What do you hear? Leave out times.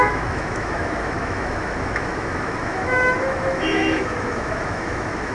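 Steady background noise.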